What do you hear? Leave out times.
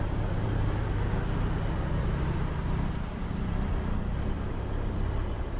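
Motorcycle running while being ridden along a road, with a steady rush of road and wind noise over the microphone.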